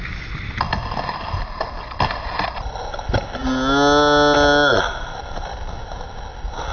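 A man's long drawn-out shout of "steeeeze", one held call lasting about a second and a half that drops in pitch at the end. Scattered knocks and a low hiss surround it.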